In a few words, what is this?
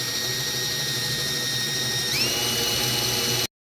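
drill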